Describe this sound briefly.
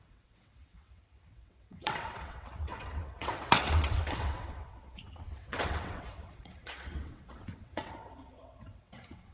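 Badminton rally: rackets hitting the shuttlecock in quick sharp strikes, with thudding footfalls on the court, echoing in a large hall.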